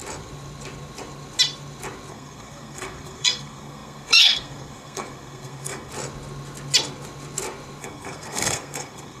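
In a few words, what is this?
zebra finch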